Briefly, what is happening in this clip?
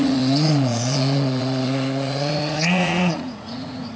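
Large electric RC aerobatic plane's brushless outrunner motor (Dualsky GA6000-8) and propeller droning.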